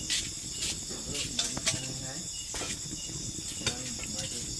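Crickets chirring steadily in a high-pitched chorus. Scattered sharp crackles sound over it, the loudest at about a third of a second, near two seconds and near four seconds in.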